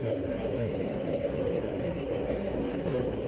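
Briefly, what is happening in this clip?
Steady rush of airflow noise in the cockpit of a glider in flight, even and unbroken throughout.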